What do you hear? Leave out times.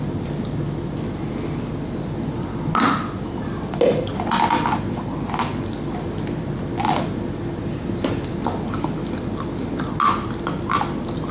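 Edible pressed clay coated in cream being bitten and chewed: sharp, crisp crunches at irregular intervals, some much louder than others, with quieter chewing between them.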